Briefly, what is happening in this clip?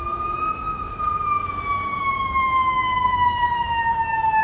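Fire truck siren wailing, its pitch rising briskly and falling slowly in long sweeps.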